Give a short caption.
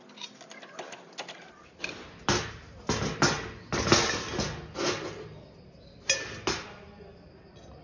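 Metal clinks and knocks of starter motor parts being handled: the armature shaft and its drive-end housing knocking together as they are fitted.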